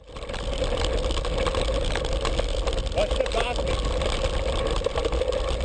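Steady wind noise buffeting the microphone of a camera mounted on a mountain bike riding fast over a dirt track, with a deep rumble underneath; it starts abruptly just after the beginning.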